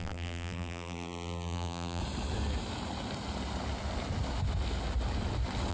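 A single sharp click of a putter striking a golf ball a little under half a second in, over steady wind rumble on the microphone.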